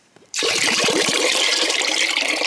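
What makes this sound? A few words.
pouring liquid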